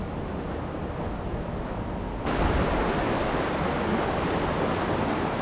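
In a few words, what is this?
river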